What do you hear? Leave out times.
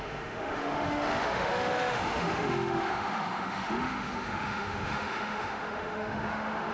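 Audi R8's 4.2-litre V8 FSI engine running hard on a race track.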